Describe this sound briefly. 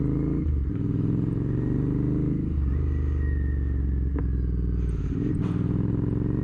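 Royal Enfield Interceptor 650's parallel-twin engine through an aftermarket SS Motocorp exhaust, its revs rising and falling several times under throttle and gear changes, with a few sharp pops on the overrun.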